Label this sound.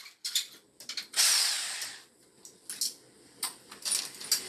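power drill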